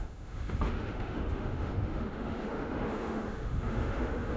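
Cube Two15 downhill mountain bike on VeeTire Snap WCE gravity tyres rolling fast down a trail: steady tyre and trail noise, with wind rumbling on the microphone.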